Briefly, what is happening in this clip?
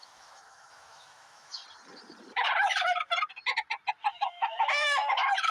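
Chickens clucking and squawking in short bursts of calls, followed after a cut by a horse's long quavering whinny.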